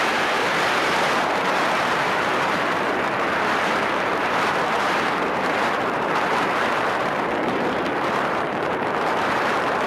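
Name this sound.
wind noise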